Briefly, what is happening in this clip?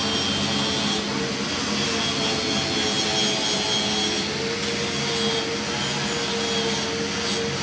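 Angle grinder running against a car's bare metal body panel: a steady whine that wavers slightly in pitch over the hiss of the disc on the metal.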